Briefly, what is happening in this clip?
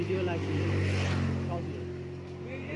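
A motor vehicle passing along the road.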